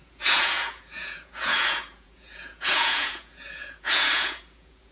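A child blowing out the candles on a birthday cake: four hard puffs of breath about a second apart, with fainter short breaths between them.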